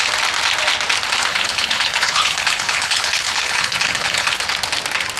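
Audience applauding, many hands clapping in a dense patter that slowly fades.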